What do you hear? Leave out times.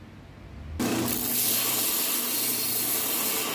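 Abrasive chop saw cutting through a copper-and-steel cu mai billet.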